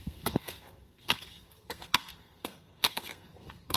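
A hoe chopping into hard, dry earth while digging a pit: a sharp strike roughly once a second, with lighter knocks of blade and loosened soil in between.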